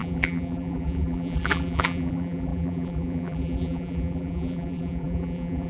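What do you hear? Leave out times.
Hands handling and laying down paper pieces on a cutting mat.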